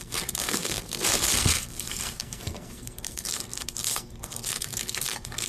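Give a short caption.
Foil wrappers of Bowman baseball card packs crinkling and tearing as the packs are ripped open and the cards handled, in a continuous run of crackles.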